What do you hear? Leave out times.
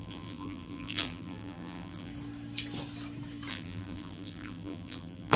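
Light clicks and clinks of tableware handled at a meal, with a steady low hum underneath.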